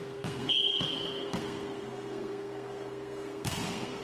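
Volleyball play in a sports hall: a referee's whistle blast of under a second, with a couple of thuds of the ball on the floor around it. About three and a half seconds in comes a sharp slap of the ball being served. A steady hum of the hall runs underneath.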